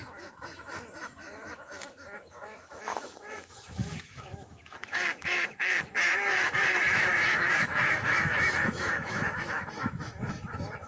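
A chorus of many animals calling at once, swelling to its loudest in the middle and then easing off.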